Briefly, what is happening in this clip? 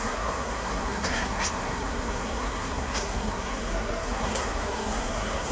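Domestic cat chirping and chattering at birds.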